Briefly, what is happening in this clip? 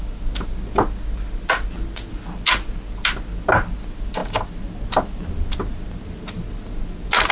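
Small magnetic balls clicking and snapping together as blocks of them are set down and joined.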